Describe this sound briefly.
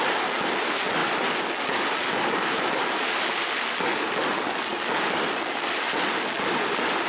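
Fireworks display: a dense, continuous crackle of rapid pops from aerial shells bursting. The level stays even throughout, with no single big boom standing out.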